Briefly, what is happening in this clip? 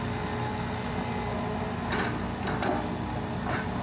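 Diesel engines of a Hitachi excavator and a six-wheel dump truck running steadily, the excavator's engine pitch shifting a little as it digs and swings a load of soil.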